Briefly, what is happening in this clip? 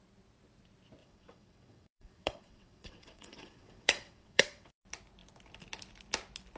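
Fidget toys handled close up: scattered sharp clicks and crinkly, crunchy handling noises, including a hand squishing a bowl of water beads, broken by a few brief dropouts.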